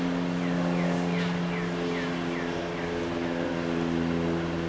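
A steady low hum made of several held tones. Between about a half and two and a half seconds in, a few faint short falling chirps sound over it.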